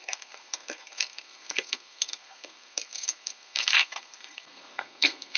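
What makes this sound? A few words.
power screwdriver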